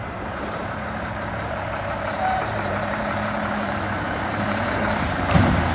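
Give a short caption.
Mack LEU garbage truck with a Bridgeport Ranger automated side-loader body: its engine runs steadily as the arm dumps a cart and the truck moves along the street.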